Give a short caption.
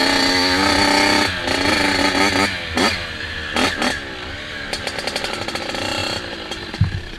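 Dirt bike engine heard close up from the rider's helmet, revving up and down repeatedly as the bike is ridden.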